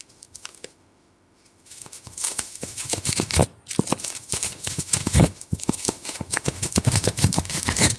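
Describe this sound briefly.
Handling noise: fingers rubbing and scraping on a phone near its microphone as it is grabbed and moved.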